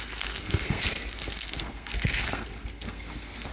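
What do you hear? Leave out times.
Dachshunds chewing and mouthing new plush toys on a couch: irregular crinkling and rustling.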